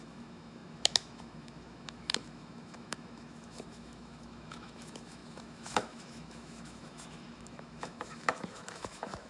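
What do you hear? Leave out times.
Sharp plastic clicks and scraping as a replacement ear cushion's plastic ring is pried and pressed onto the retaining clips of a Bose QuietComfort 35 earcup with a plastic pry tool. A few separate clicks come first.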